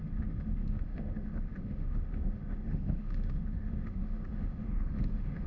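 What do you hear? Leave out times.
Wind rumbling on the microphone of a camera on a moving bicycle, a steady low noise over the bicycle rolling on asphalt.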